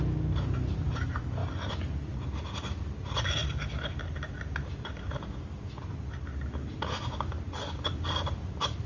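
Fingers handling and turning a Canon EF 50mm f/1.8 STM lens: soft scratching and small clicks against its plastic barrel, coming in clusters, over a low steady hum.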